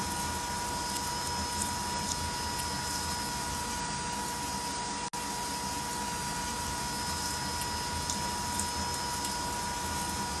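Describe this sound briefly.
Metal lathe running steadily with coolant flowing while deep-drilling a 3 mm hole 200 mm long.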